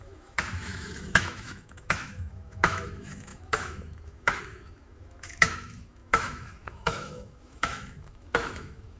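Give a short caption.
A bamboo culm being chopped with a blade.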